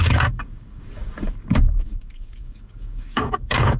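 Plastic console brackets being unclipped and pulled out of a pickup's center floor console. A short scraping rattle is followed by a sharp click, then two knocks near the end.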